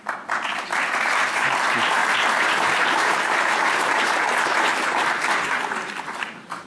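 Audience applauding: a few scattered claps at first, quickly building into steady applause that fades away near the end.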